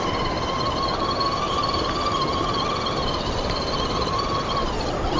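Axial SCX10 Pro RC rock crawler's Hobbywing Fusion SE brushless motor whining at a steady pitch as the truck drives, fading about four and a half seconds in, over a steady rush of water.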